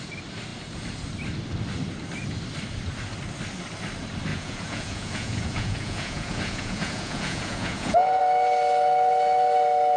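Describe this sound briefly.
South African Railways class NG15 2-8-2 steam locomotive running along the track, a steady rumble with light rail clatter.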